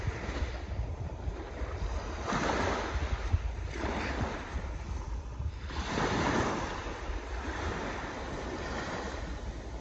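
Small waves washing up on a sandy shore, with three swells of surf that rise and fall a second or two apart. Wind rumbles on the microphone throughout.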